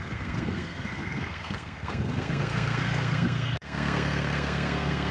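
Motorcycle engine running steadily while riding, with a rush of road and wind noise. The sound drops out for an instant about three and a half seconds in, then the engine hum carries on, steadier.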